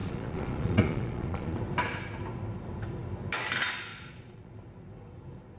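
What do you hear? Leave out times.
Plastic clicks, knocks and clatter from a hand-crank vegetable spiralizer as its blade insert is pulled out and handled.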